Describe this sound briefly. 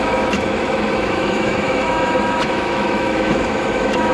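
Prescott Drillunit 150-G drill press with a three-phase motor, running with a steady whine of several tones and a few light clicks.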